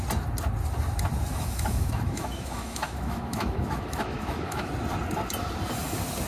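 A swaging tool being worked on the end of a copper refrigerant tube to expand it, giving irregular sharp metallic clicks over a low rumble.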